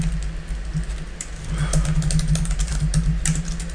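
Typing on a computer keyboard: a quick, irregular run of faint key clicks over a low steady hum.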